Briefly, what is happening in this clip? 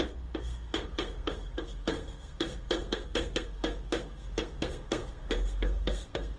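Chalk writing on a green chalkboard.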